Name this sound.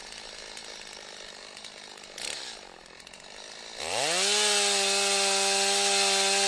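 chainsaw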